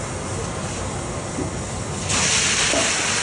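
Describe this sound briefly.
Food frying in a large pan over a steady hiss.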